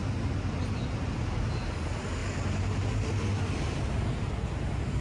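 City street traffic noise with a double-decker bus's engine running close by, a steady low rumble that swells a little about two and a half seconds in.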